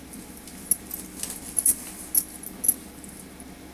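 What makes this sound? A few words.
phone taps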